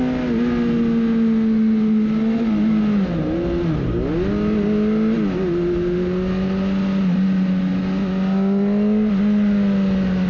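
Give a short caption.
Sportbike engine running hard at sustained revs.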